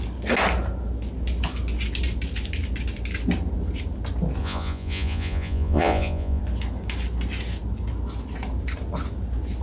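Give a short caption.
Chihuahua's claws clicking on a laminate floor as it moves about, with a few louder sharp sounds: three close together early on.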